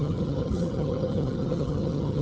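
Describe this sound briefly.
Steady low rumble with a constant hum, heard from inside a car, with several short hissing swooshes coming and going.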